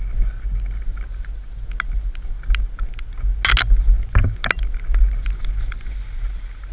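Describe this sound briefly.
Mountain bike running fast down a rough forest trail.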